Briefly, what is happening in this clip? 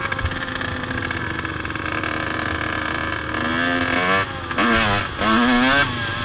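ATV engine running, its pitch climbing as it speeds up and dropping as it eases off several times.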